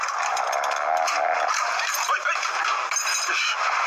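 TV drama soundtrack, thin with no bass, holding light clinks and rattles of objects being handled and a brief voice.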